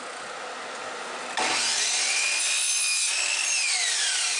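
Electric miter saw switched on about one and a half seconds in, its blade whining up to speed and cutting a thin strip of wood. The trigger is then let go and the blade winds down with a falling whine.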